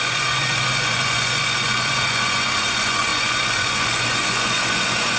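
Evolution S210CCS metal-cutting circular saw running under load as its blade cuts through half-inch steel plate, a loud, steady whine with a hiss.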